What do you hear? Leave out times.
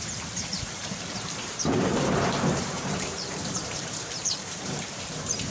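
Steady rain falling.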